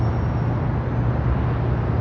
afternoon traffic at frankfurt city near the fair
soundmap d - social ambiences and topographic field recordings
Frankfurt, Germany